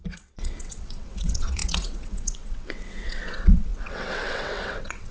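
Close-miked eating of cheesy pasta: wet chewing and mouth clicks. There is a short silent gap about half a second in, and a soft thump about three and a half seconds in followed by a breathy hiss.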